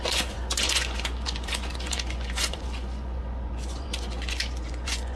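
Thick plastic bag crinkling and rustling as it is handled, in short irregular bursts, over a steady low hum.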